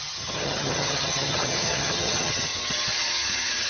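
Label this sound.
angle grinder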